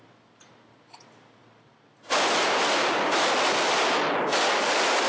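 Several M9 Beretta 9 mm pistols firing at once on an indoor range. The fire starts suddenly about two seconds in, and the shots overlap into one dense, continuous stretch of echoing gunfire.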